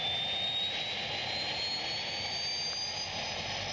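Ultralight helicopter's engine running steadily on the ground, with a high whine that climbs slowly and evenly in pitch.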